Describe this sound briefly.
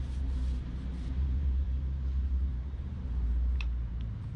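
A loud, steady low rumble.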